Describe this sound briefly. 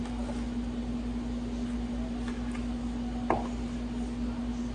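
Steady mechanical hum of a room appliance, one steady pitch under a low rumble, with three short knocks of a knife against a wooden cutting board as meat is sliced.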